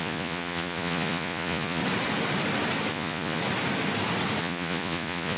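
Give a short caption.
Steady rush of flowing water, an even hiss that holds level without gusts or breaks.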